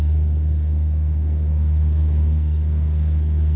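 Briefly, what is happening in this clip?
Cabin noise aboard a 2800 Class diesel multiple unit under way: engine and wheel-on-rail rumble.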